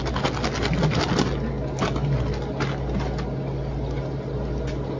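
Plastic bag of shredded red cabbage crinkling and crackling as it is handled close to the microphone. The crinkling is dense for about the first second and a half, then thins to a few scattered crackles.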